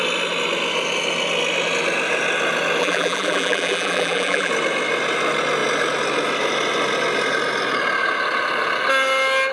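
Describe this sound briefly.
Scale RC Volvo A45G articulated dump truck's engine sound running steadily.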